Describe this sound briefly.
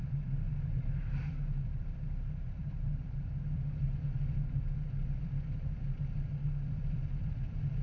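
Steady low road and engine rumble of a car cruising on a highway, picked up by a dash-mounted camera.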